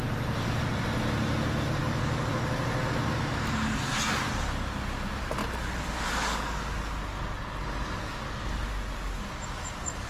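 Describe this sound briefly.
Mercedes-Benz Actros L truck driving, its diesel engine droning steadily under tyre and road noise.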